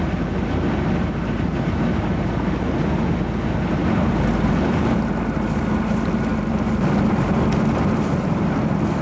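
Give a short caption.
Sailboat's freshly rebuilt inboard diesel engine running steadily under way, a low drone mixed with wind on the microphone and water noise.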